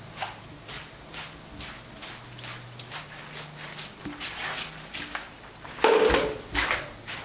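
Plastic trigger spray bottle being pumped in quick repeated squirts, each a short hiss, about two to three a second. A louder thump about five and a half seconds in.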